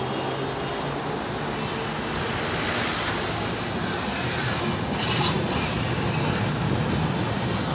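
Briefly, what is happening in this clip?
Raml trams running on the track.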